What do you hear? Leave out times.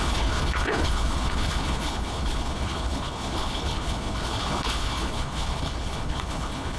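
Steady rain with water running off a corrugated roof edge, single drops and splashes standing out now and then.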